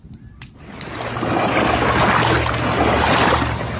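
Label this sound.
lake waves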